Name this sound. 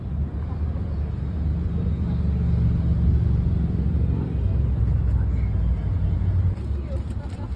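road traffic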